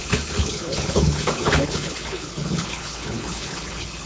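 Water running from a faucet into a utility sink, with splashing as a large long-haired dog is washed and rinsed in it.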